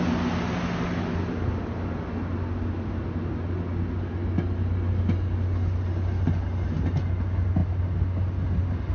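MBTA commuter rail coaches rolling past close by: a steady low rumble with sharp wheel clacks over the rail joints. The clacks come closer together toward the end.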